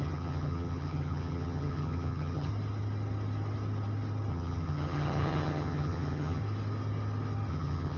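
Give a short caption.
Ship's diesel machinery running steadily, a constant low hum that does not change in pitch or loudness.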